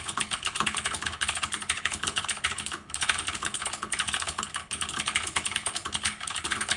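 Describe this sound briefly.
Fast two-handed typing on a MOTOSPEED CK82 mechanical keyboard with blue switches: a loud, dense stream of sharp key clicks with a few brief breaks.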